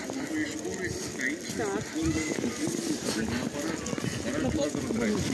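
Several people's voices talking, too indistinct to make out, over footsteps in fresh snow.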